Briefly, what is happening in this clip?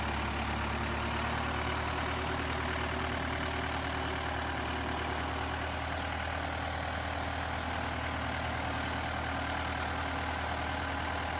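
Kubota tractor's diesel engine running.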